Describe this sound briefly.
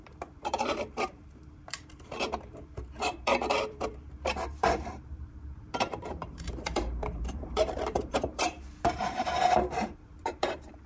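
A pressed-steel toy truck body part being handled on a wooden workbench: irregular short scrapes and light clicks as the metal rubs and taps against the wood.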